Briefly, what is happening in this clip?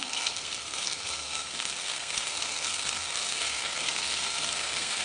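Chopped onions, curry leaves and ginger-garlic paste sizzling steadily in oil in a non-stick wok, stirred and scraped with a wooden spatula. They are being sautéed until the raw smell of the ginger-garlic paste goes.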